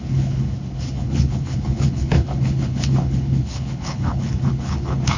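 A knife sawing through a ciabatta loaf: faint, repeated scratchy strokes of the blade rasping through the crust, over a steady low hum.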